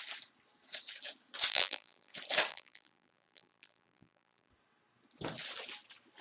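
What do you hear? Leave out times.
Foil trading-card pack wrappers being torn open and crinkled by hand, in a string of irregular crackling rustles with short pauses between them.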